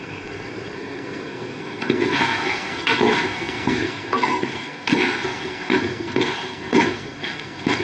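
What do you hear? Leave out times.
Metal spoon scraping and knocking against a pressure-cooker pot while stirring chicken keema frying in oil, over a steady sizzle.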